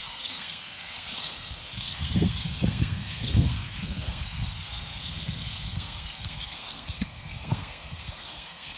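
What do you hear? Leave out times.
A large flock of small birds chirping continuously, many short calls overlapping at once.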